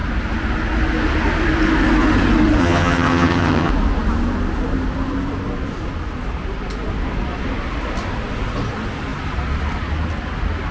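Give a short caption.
Street traffic: cars driving past on a wide city road, each swelling up and fading away.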